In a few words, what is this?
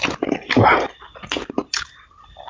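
chewing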